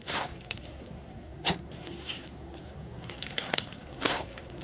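Creamy butter fizz slime (butter slime mixed with snow fizz slime) squeezed and kneaded between hands, giving faint scattered crackles and a soft pop every second or so.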